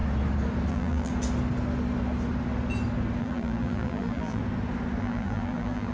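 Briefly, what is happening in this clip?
Fire truck's diesel engine running steadily at idle, a constant low hum.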